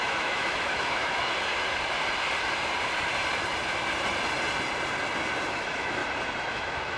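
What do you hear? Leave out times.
Freight train's wagons rolling steadily past on the rails, their wheels clacking, with a steady high-pitched whine from the wheels.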